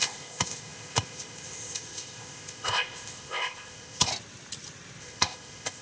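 A large knife chopping through a fish on a wooden block, a few sharp knocks spread out, the loudest near the end. Two short vehicle-horn toots sound in the middle, one after the other.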